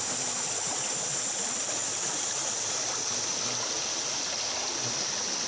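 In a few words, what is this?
stream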